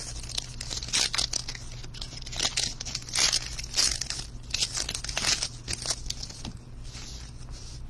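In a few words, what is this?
plastic crinkling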